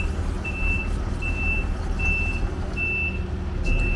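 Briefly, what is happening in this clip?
2022 Takeuchi TB260 mini excavator's 47.6 hp Tier 4 diesel running steadily under work.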